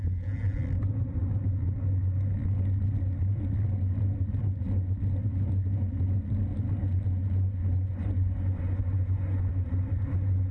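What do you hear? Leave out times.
Wind rushing over the microphone of an action camera on a racing bicycle at about 25 mph: a loud, steady, low rumble.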